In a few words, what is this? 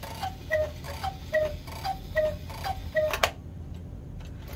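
cuckoo clock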